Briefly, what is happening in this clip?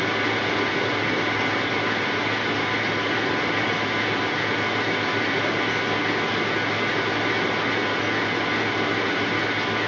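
Rice seed sorting machine running steadily: its motor and blower give a loud, unbroken mechanical hum.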